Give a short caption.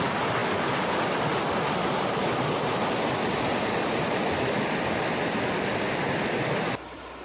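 Shallow river water rushing over stones in a riffle.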